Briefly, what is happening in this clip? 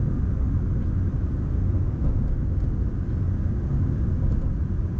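Daegu Metro Line 3 monorail car in motion, heard from inside the cabin: a steady low running rumble that holds an even level throughout.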